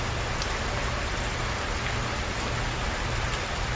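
Steady rain falling on a wet concrete platform and its puddles, with a few separate drops ticking through it.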